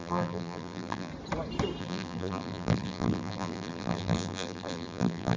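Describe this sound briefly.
Boxing punches smacking into handheld focus mitts: sharp slaps at irregular intervals, often in quick combinations of two or three.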